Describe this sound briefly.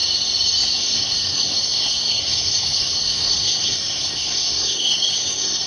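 Dense chorus of night insects: a steady, high-pitched buzzing and trilling.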